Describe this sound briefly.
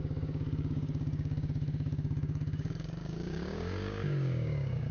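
MRF pit bike's small single-cylinder four-stroke engine idling steadily.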